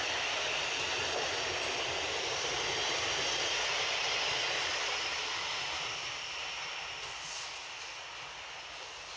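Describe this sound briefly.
Thameslink Class 700 (Siemens Desiro City) electric train pulling out of the platform, its traction motors giving a loud whine of several tones.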